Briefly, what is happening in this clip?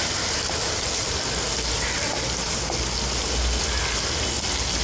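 Chopped onion, garlic and ginger sizzling in hot oil in a non-stick kadai as they are sautéed soft, stirred with a wooden spoon.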